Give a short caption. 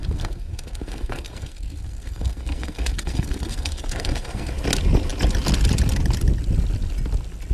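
Mountain bike riding fast down a dirt forest trail: tyres rumbling over the ground, and the chain and frame rattling and clattering over bumps, with wind buffeting the microphone.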